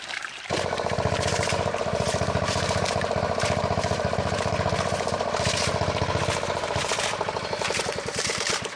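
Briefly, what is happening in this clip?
Muddy water sloshing and trickling as hands work a basket of eels and climbing perch through shallow pond mud.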